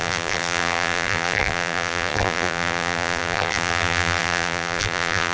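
Wooden spatula tapping and scraping against a frying pan as greens are stir-fried: about a dozen sharp, irregular clicks over a faint steady hiss.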